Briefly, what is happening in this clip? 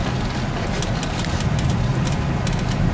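2005 Corvette Z51's LS2 V8 running under way with tyre and road noise, heard from inside the cabin.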